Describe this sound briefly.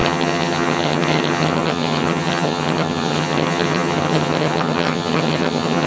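Steady running noise of a metre-gauge electric railcar heard from the driver's cab: a dense, unbroken rumble and rush of wind as it travels along the track.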